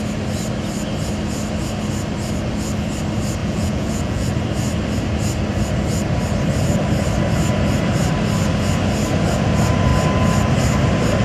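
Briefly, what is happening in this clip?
Boeing 777-300ER's GE90 turbofan engines running at a distance: a steady rumble that grows gradually louder as the jet approaches.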